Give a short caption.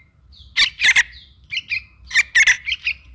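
Young trukan (bulbul) nestlings calling for the parent bird.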